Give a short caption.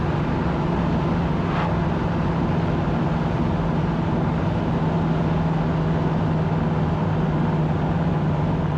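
1976 Chevrolet Nova cruising at steady speed, heard from inside the cabin: a constant engine drone over tyre and wind noise.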